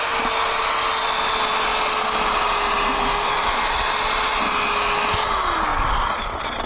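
Power drill with a mixing paddle churning mortar in a bucket, the motor whining at a steady pitch, then winding down about five and a half seconds in.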